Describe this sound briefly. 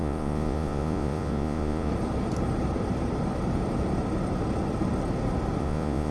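Steady car engine and tyre noise heard from inside the cabin while driving along a road.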